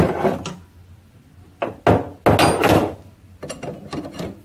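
Metal clatter and scraping from handling the four-jaw chuck of a small metal lathe while a workpiece is fitted into its jaws: a loud burst at the start, a quick cluster of loud scrapes about two seconds in, then lighter clicks.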